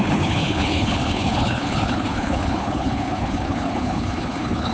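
Volvo B11R coach's six-cylinder diesel engine running steadily at low revs as the bus pulls slowly past and away.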